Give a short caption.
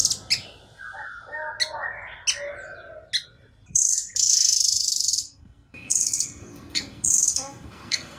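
Blue nuthatch calling.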